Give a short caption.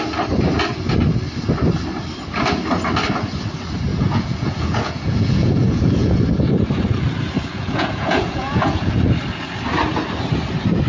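Diesel engines of dump trucks and an excavator running, with scattered knocks and clanks of soil and rock being loaded.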